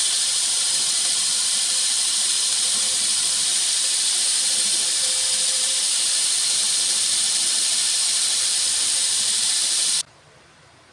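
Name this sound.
belt grinder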